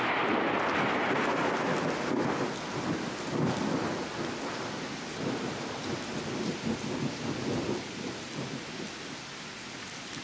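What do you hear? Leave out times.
Thunder in a heavy thunderstorm with steady rain.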